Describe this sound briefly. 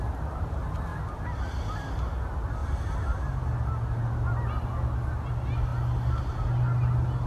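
Geese honking, many overlapping calls throughout.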